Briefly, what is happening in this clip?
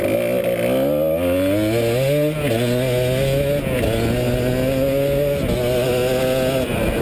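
Dirt bike engine running under hard riding, its pitch climbing again and again as the rider accelerates through the gears and falling back as he eases off.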